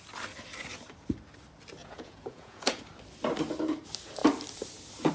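Paper and cardboard being handled and pressed together: scattered soft knocks and rustles, with a few sharper clicks about one, two and a half and four seconds in.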